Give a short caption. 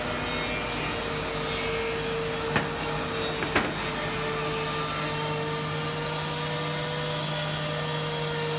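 Reignmac RMM723L four-sided moulder running and profiling rosewood: a steady machine hum with the hiss of the cutter heads in the wood, broken by a few sharp clicks.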